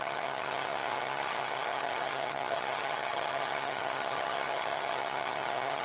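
Steady, rapid mechanical clatter and whir of a home-movie film projector running, with a constant motor hum underneath.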